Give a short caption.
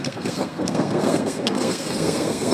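Aerosol spray paint can hissing in short bursts, over a steady background din of street noise.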